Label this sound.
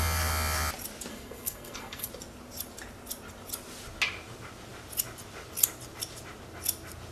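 grooming scissors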